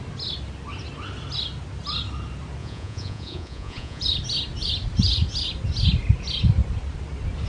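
Songbirds chirping in quick series of short, high chirps, busiest from about halfway through. Low thumps join in during the second half.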